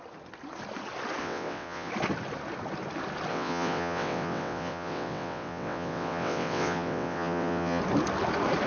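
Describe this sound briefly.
Sea waves washing and wind, fading in gradually from near silence and growing steadily louder.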